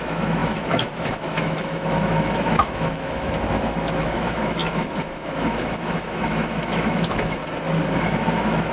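Doosan DX55 mini excavator's diesel engine running steadily under work, with scattered metallic clanks and rattles from the machine as it digs and moves.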